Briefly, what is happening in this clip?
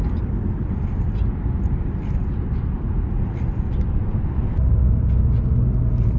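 Wind rumbling on the microphone beside a pond as a baitcasting rod is cast and reeled, with scattered small clicks from the reel.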